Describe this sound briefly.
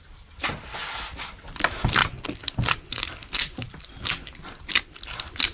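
Hands kneading soft, wet bread dough in an enamel basin.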